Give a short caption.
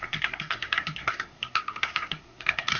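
Steady, fast typing on a 65% mechanical keyboard with stock Akko Haze Pink silent linear switches, whose rubber stem dampeners keep the keystrokes low-noise.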